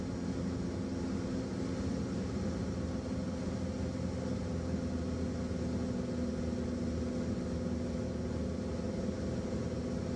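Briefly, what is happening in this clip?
Light aircraft's piston engine and propeller droning steadily in flight, heard from inside the cabin.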